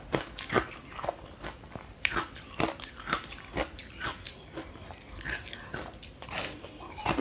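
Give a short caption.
Close-up crunchy biting and chewing of a hard yellow slab dipped in sesame seeds: many irregular sharp crunches all through, with louder bites now and then.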